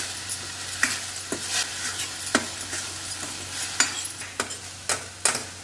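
Chopped banana flower sizzling as it fries in a stainless-steel kadai while a steel spoon stirs it. The spoon scrapes and taps against the pan at irregular moments, about once a second, over a steady sizzle.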